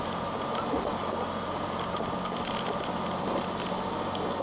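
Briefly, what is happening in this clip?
Four-wheel drive's engine running steadily at low speed over a rough dirt track, heard from inside the cabin, with occasional short knocks and rattles.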